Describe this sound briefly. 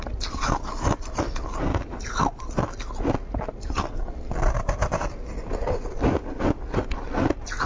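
Close-miked biting and chewing of a block of shaved ice dipped in passion fruit juice: a dense run of crisp, crackling crunches.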